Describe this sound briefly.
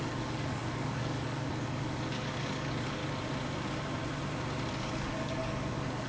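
Comfort Zone CZ121KM 12-inch oscillating table fan running while it oscillates: a steady, quiet motor hum under an even rush of air from the blades.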